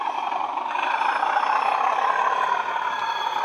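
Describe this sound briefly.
Bachmann OO-gauge Class 37 model locomotive's sound decoder playing diesel engine sound, with the model's wheels rattling over the track.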